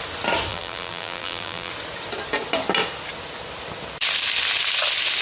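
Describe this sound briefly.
Mutton chops in a marinade sizzling faintly in a nonstick wok.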